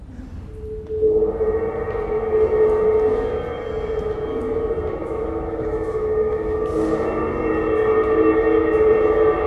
Lithuania, Kulionys post-folklore band Sen Svaja
post-folklore band Sen Svaja performing at the 30 m height astronomy tower